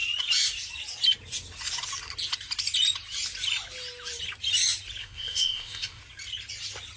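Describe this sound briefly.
Budgerigar chicks begging with rapid, high-pitched chirps and squawks while a parent budgie feeds them.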